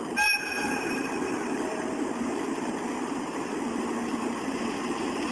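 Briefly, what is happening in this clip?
Passing train, the Ginga overnight express.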